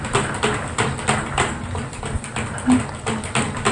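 A toy poodle in a wire crate making quick, irregular small clicks and smacks, several a second.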